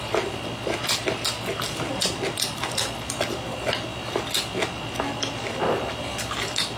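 Close-miked chewing of a mouthful of broccoli: irregular crisp clicks and crunches, with a short breathy sound a little before the end.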